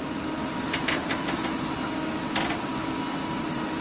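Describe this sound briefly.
Diesel engine of a JCB 3DX backhoe loader running steadily while its rear bucket digs into soil, with a tractor engine idling alongside. A few short knocks from the digging are heard over the drone.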